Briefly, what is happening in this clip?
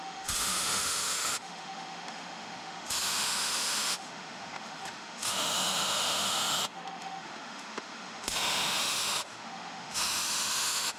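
Handheld plasma cutter cutting through steel plate.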